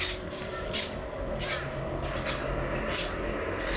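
Footsteps crunching on a gravel path at a steady walking pace, about one step every 0.7 seconds, over a low, steady background hum.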